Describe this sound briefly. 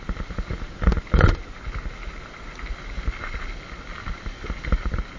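Bicycle rolling fast down a gravel track: a steady rumble of tyres on the loose surface, with several sharp knocks and rattles as the bike jolts over bumps.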